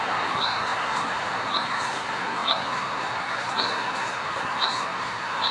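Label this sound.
animal call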